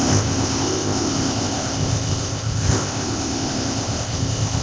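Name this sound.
motorcycle engine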